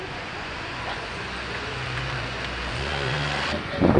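A vehicle engine running as a low, steady hum over general outdoor noise, growing louder through the second half and cutting off abruptly near the end.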